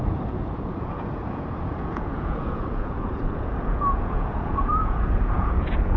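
Wind buffeting the action camera's microphone with a steady low rumble, over the hiss of bicycle tyres rolling on a rain-soaked road.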